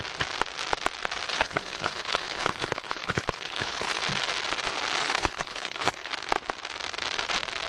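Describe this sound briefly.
Fireworks going off: a dense, continuous crackle of many small sharp pops from gold crackling stars.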